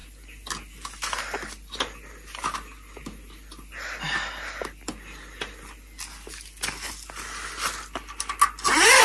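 Camper trailer canvas and fly screen being undone by hand: scattered soft rustles and clicks of fabric and fittings, with one short, louder rasp near the end.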